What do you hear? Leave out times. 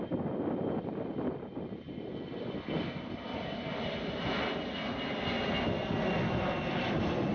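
Airbus A320-family twin-engine jet at takeoff power as it lifts off and climbs past. The engine noise is steady and loud, with a high whine that slowly falls in pitch.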